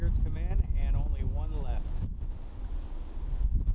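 Wind buffeting the camera microphone, a loud steady low rumble, with a man's voice over it for about the first two seconds.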